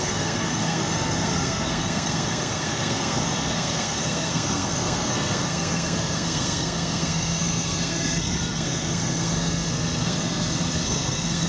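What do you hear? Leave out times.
Detroit Diesel Series 60 12.7 L inline-six turbo diesel of a Freightliner Columbia semi tractor running as the tractor drives slowly, a steady drone with a strong low hum.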